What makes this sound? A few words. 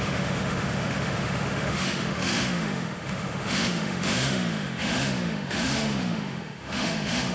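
diesel engine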